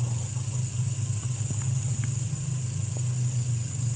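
A steady low hum under a constant high-pitched hiss of night insects.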